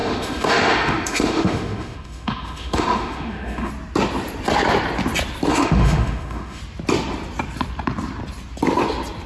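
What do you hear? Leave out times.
Tennis serve practice.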